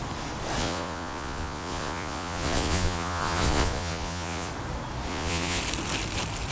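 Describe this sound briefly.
Wind buffeting the microphone, with a rough rumble underneath and many short rustles and knocks from kit being handled on a grassy bank.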